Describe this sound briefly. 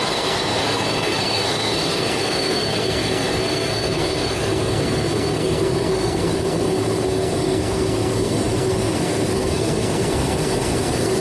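Boeing 767 turbofan engines taxiing close by at low thrust: a steady jet whine with several high, steady tones over a broad rush.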